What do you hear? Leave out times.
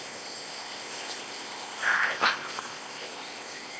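Steady chorus of insects, a continuous high-pitched tone with fast pulsing chirring, in forest ambience.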